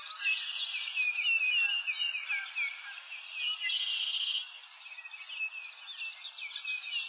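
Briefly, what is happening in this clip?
Many small birds chirping and twittering at once: a dense, unbroken run of quick, high chirps.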